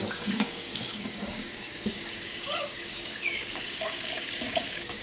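Kitchen faucet running steadily into a stainless steel sink, with irregular splashing as a wet capuchin monkey is scrubbed under the stream.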